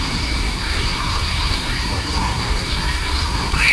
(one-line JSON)
{"title": "埔里鎮桃米里, Nantou County, Taiwan - In the woods", "date": "2016-04-19 06:38:00", "description": "Bird sounds, Sound of insects, Morning road in the mountains", "latitude": "23.94", "longitude": "120.92", "altitude": "518", "timezone": "Asia/Taipei"}